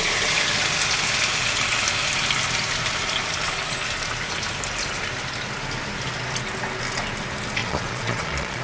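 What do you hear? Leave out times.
Hot water poured into a pot of penne in tomato sauce as a wooden spoon stirs it. A few sharp knocks of the spoon against the pot.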